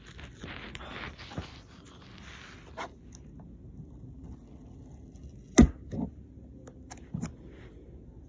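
Rustling and scraping handling noise with scattered light clicks, then one sharp knock a little past halfway and two softer knocks after it.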